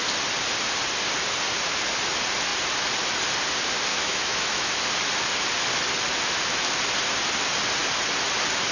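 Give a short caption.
Steady rainfall, an even hiss.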